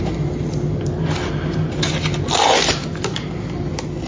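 Cardboard baking soda box being worked open by hand: scraping and tearing at the flap, with one louder rip a little past halfway and a click just after.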